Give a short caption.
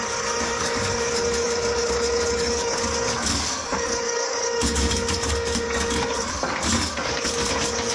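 Electric drain-cleaning machine running steadily, its motor and spinning cable making a steady whine over a noisy hum, as it works through a grease clog in a kitchen drain line.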